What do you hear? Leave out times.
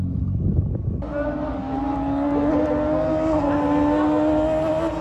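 A pack of rallycross cars racing through a corner, several engines running hard at once.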